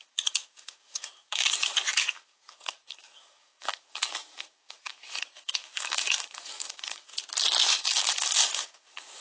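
Thin plastic packaging crinkling and rustling in irregular bursts as coins in plastic capsules are unwrapped. It is loudest about one and a half seconds in and again from about five and a half to eight and a half seconds in.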